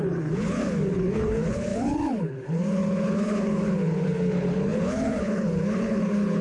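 FPV racing quadcopter's brushless motors and propellers whining, the pitch swinging up and down with the throttle. The whine drops briefly about two seconds in and starts climbing near the end as the throttle is punched.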